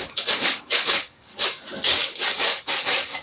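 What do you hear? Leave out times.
Cat digging in a plastic litter box.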